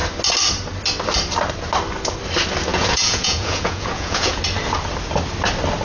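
Metal bread-machine pan being shaken upside down and knocked against a wooden cutting board to free the loaf, which the kneading paddle is holding in: irregular clanks and clicks, with a few louder knocks.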